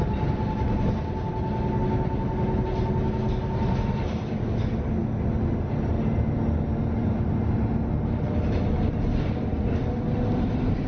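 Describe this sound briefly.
Cabin ride noise of a 2019 Nova Bus LFS CNG transit bus under way: the steady rumble of its Cummins L9N natural-gas engine and drivetrain, with a whine that slowly rises and falls in pitch. Bursts of rattling come in several spells through the stretch.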